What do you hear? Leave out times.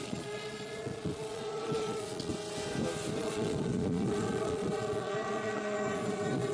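Electric radio-controlled Bumble Bee model biplane flying past, its motor and propeller making a steady whine.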